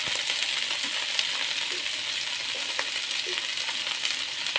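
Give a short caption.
Water spinach (kangkung) stir-frying in hot oil.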